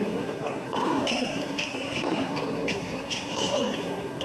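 Tennis baseline rally on a hard court: three sharp racket strikes on the ball about 1.3 seconds apart, with fainter ball bounces and short high squeaks of shoes on the court between them.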